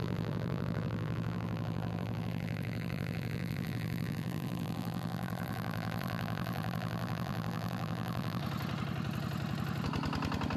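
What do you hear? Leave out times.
Single-cylinder diesel engine of a two-wheel walking tractor running steadily while hauling a trailer loaded with timber through mud.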